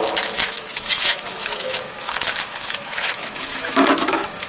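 Foil trading-card pack wrappers crinkling as packs of baseball cards are opened and the cards handled, in short crackles with a louder crinkle about three and a half seconds in.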